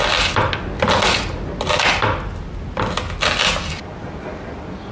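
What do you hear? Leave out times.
Small kitchen knife cutting cherry tomatoes and asparagus on a wooden cutting board.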